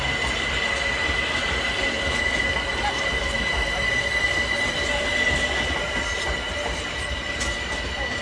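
London Overground Class 378 electric multiple unit rolling slowly past, a steady low rumble under a steady high-pitched wheel squeal.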